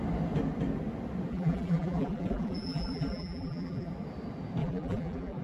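A 521 series electric multiple unit running past along the platform track, with a steady rumble of wheels on rail and scattered clicks over the rail joints. From about three seconds in, a high, thin wheel squeal sounds for a second or so and sinks slightly in pitch as it fades.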